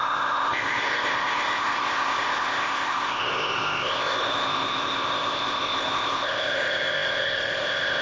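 Corded electric drill running under load, boring a hole through a 3/8-inch mild steel plate. The motor's pitch shifts a little as the feed pressure changes, then falls away right at the end as the trigger is released and the drill spins down.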